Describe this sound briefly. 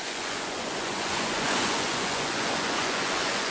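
Sea surf: waves breaking around rocks and washing up a sandy beach, a continuous rushing that swells and eases.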